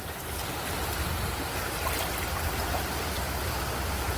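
Steady wind rumble on the microphone over shallow water lapping and swirling around the legs and crate.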